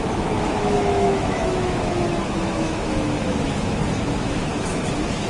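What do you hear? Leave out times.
Inside a 2014 Nova Bus LFS city bus under way: steady rumble of the Cummins ISL9 diesel and road noise, with a whine from the driveline. The whine holds steady.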